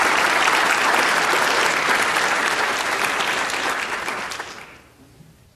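Audience applauding at the end of a talk, steady at first and then dying away near the end.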